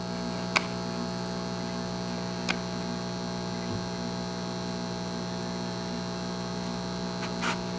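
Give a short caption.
Steady electrical hum with a few short clicks and taps scattered through it.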